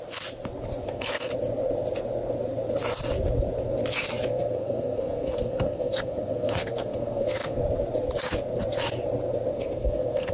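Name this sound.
slime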